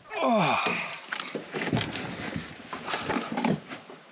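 A man's long 'oh' falling in pitch, then scattered knocks and thumps, the loudest about two seconds in and near the end, as a landing net holding a smallmouth bass is hauled into an aluminum boat.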